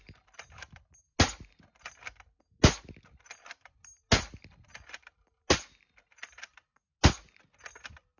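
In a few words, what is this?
rifle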